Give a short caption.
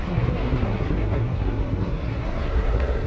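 Suzuki V-Strom 650 XT's 645 cc V-twin engine running at road speed, its pitch rising and falling through the bends, mixed with heavy wind rumble on the microphone.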